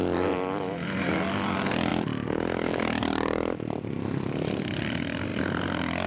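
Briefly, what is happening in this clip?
Vintage motocross bikes racing, several engines at once revving hard and easing off as they rise and fall in pitch over and over.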